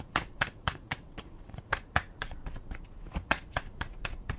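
Tarot cards being shuffled by hand: an uneven run of sharp card snaps and slaps, several a second.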